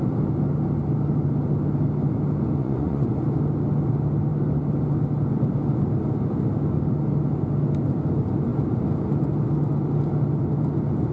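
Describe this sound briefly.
Cabin noise of a Boeing 747-400 on its approach descent: the General Electric CF6-80C2 turbofans and airflow over the wing heard from a seat beside the wing.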